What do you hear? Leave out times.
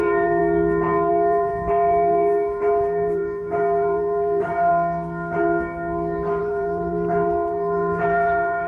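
Church bells pealing.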